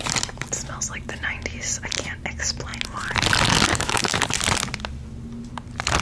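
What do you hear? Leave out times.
Thin plastic toy bag crinkling and tearing right at a microphone, in quick crackles.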